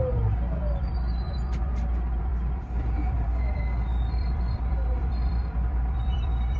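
JR West 207 series GTO-VVVF electric train running, heard from the driver's cab: a steady low rumble of wheels on rail, with faint falling whines from the traction inverter and motors.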